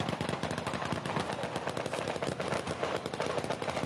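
Fireworks going off in a rapid, unbroken string of sharp cracks and bangs, many per second, like machine-gun fire, as rising white tails and a ground-level burst fire together.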